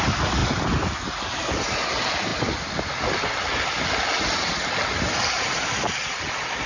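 Wind buffeting the microphone and water rushing and splashing along the hull of a Morgan 382 sailboat under sail, heaviest in the first second, with a single short knock about six seconds in.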